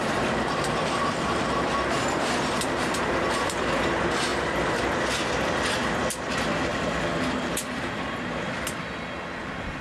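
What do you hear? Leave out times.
Union Pacific freight train rolling slowly past at about 5 mph.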